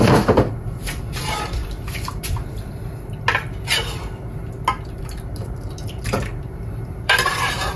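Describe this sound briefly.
Kitchen dishware handling on a stainless steel counter: a series of separate short clinks and knocks of bowls and a ladle, with brief splashing pours as soup is ladled into small bowls.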